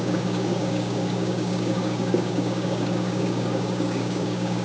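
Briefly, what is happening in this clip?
Saltwater reef aquarium running: circulating water trickling and pouring steadily, over a low, constant hum.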